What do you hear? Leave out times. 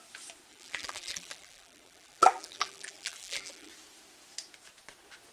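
Close-up handling of a clear plastic skincare bottle of liquid: a run of small clicks, taps and liquid plops.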